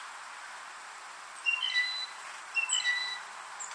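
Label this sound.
blue jay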